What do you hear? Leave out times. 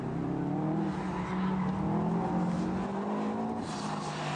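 Subaru Impreza WRX STi's turbocharged flat-four driven hard through an autocross course, revs rising and falling as it works between the cones.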